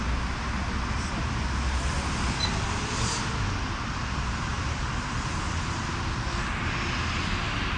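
Steady hum and hiss of distant road traffic.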